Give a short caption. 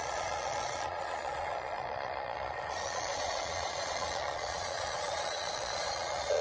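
Electric drive motors and gearboxes of RC construction models (a tracked excavator and a wheel loader) running steadily under load.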